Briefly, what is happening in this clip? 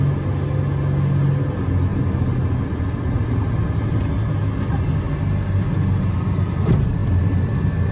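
Light aircraft engines running steadily, heard from inside the cockpit: a loud low drone with a steady high whine alongside it.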